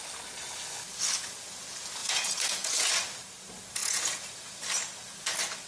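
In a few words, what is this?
fried snacks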